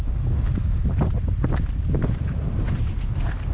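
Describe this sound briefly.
Footsteps on a paved concrete path, with wind buffeting the microphone as a low rumble.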